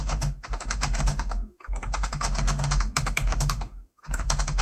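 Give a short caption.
Fast, steady typing on the HP Wireless Keyboard 300's membrane keys.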